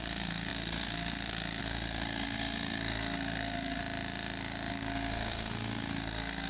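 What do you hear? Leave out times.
Gasparin GM 120 CO2 model-aircraft engine running on gas from a hand-held CO2 tank and spinning its propeller: a steady mechanical buzz.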